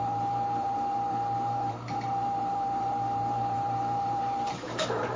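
A steady mid-pitched tone while the 23 cm amplifier station is keyed into transmit, with a short break about two seconds in; it stops near the end and is followed by a sharp click, typical of the sequencer's transmit relays dropping out. A steady low hum from the station equipment runs underneath.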